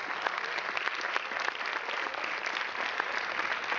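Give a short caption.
Audience applauding steadily, a dense continuous clapping.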